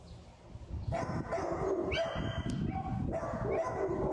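Shelter dogs barking and yipping in the kennels, quieter for about the first second and then barking steadily.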